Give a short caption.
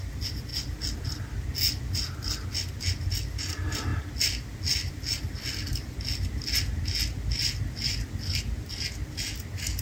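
Fine DE5 double-edge safety razor with a Feather blade scraping through lathered two-and-a-half-day stubble.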